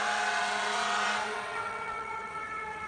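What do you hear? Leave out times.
Fire engine siren rising quickly.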